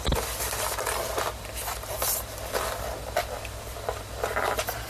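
Mostly near silence, with faint handling noises from a cardboard laptop box being turned over in the hands: one soft knock about a quarter of a second in, then light scrapes and taps.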